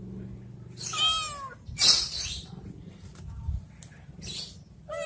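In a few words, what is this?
cat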